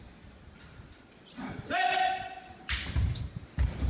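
A kendo kiai: one loud, high-pitched drawn-out shout about two seconds in, followed near the end by sharp cracks of bamboo shinai and heavy thuds of bare feet stamping on the wooden floor.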